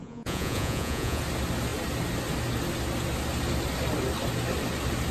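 Steady, loud hiss with a low hum underneath from a seafood market stall's machinery: water running and circulating through live-fish tanks, with refrigeration and ventilation units running. It starts suddenly under half a second in.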